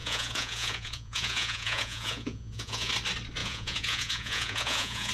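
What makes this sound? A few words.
baking paper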